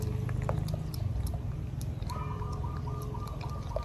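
Close-up ticks and faint rustling of a macaque's fingers picking through a man's hair over a steady low rumble. About halfway through, a bird starts calling in a rapid string of short high notes, about four a second.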